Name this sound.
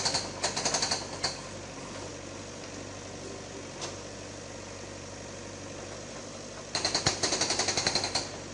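hydraulic breaker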